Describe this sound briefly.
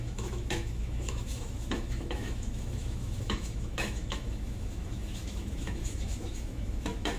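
A thin metal rod poking and scraping inside a mini melting furnace's chamber, prying out ceramic fiber insulation: faint irregular scrapes broken by a handful of sharper metallic taps and clicks.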